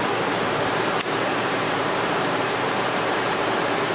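Steady loud rushing hiss with one sharp click about a second in.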